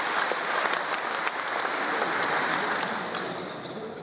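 Audience applauding, dying down near the end.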